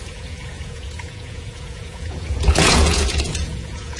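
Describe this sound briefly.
A bathroom sink: quiet background hiss.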